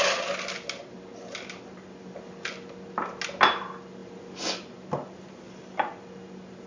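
Pine nuts poured into a plastic food processor bowl, a rattling patter lasting about a second, followed by scattered light taps and clinks as the small glass bowl is emptied with a spatula.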